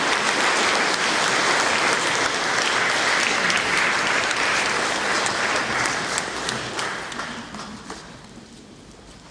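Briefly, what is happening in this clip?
Congregation applauding.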